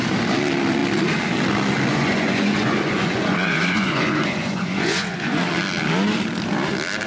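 Several motocross bikes' engines revving up and down as they race over the dirt-track jumps, their pitches rising, falling and overlapping.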